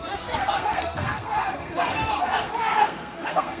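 Spectators chatting: voices talking in overlapping snatches.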